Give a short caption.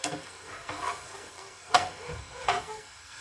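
Spatula stirring ground beef and tomato sauce in a nonstick frying pan, scraping through the meat with about five sharp knocks against the pan.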